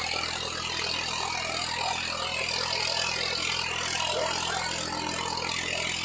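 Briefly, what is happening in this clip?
Swaraj 855 FE tractor's three-cylinder diesel engine running steadily under load as it slowly pulls a train of loaded trolleys, with a crowd's shouts mixed in.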